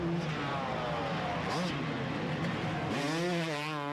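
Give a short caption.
Motocross bikes racing past one after another, their engines revving hard with the pitch swinging up and down as the riders work the throttle and gears.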